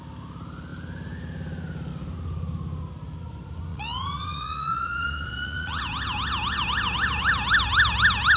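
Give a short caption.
Police sirens from a motorcycle-escorted motorcade: several wailing sirens rising and falling out of step with one another.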